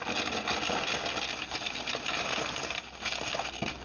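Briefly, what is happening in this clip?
A tubful of loose mixed coins (pennies, nickels, dimes and quarters) being poured into the intake tray of a coin-counting machine.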